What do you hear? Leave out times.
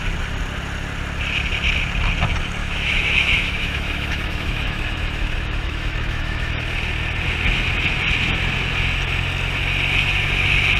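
Engine of a Suzuki KingQuad 300 quad bike, a single-cylinder four-stroke, running steadily while the bike is ridden along a gravel road.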